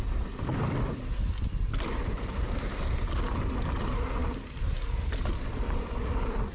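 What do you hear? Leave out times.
Nukeproof Mega 290 mountain bike ridden downhill on dirt trail: steady tyre and wind rumble with frequent sharp knocks and rattles from the bike over rough ground.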